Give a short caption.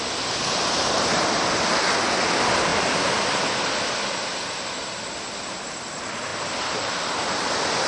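Ocean surf breaking.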